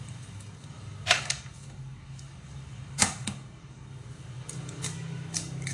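Eggs being cracked into a ceramic bowl: two sharp knocks of eggshell, about two seconds apart, followed by a run of small clicks and crackles as a shell is pulled open. A steady low hum runs underneath.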